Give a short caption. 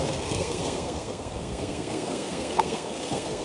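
Sea waves washing and splashing against the rocks of a seawall, in a steady wash.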